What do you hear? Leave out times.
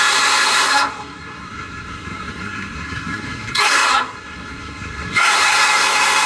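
GE C30-7 diesel locomotives' V16 engines rumbling steadily as the lashup passes close by. The lead unit sounds its air horn in four blasts, the third short and the last the longest: the long-long-short-long level-crossing signal.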